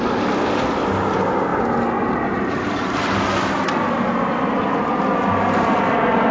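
Saab JAS 39 Gripen fighter jet flying past and turning overhead: a loud, rushing jet noise that grows towards the end, with a slow downward sweep in pitch, over wind and water.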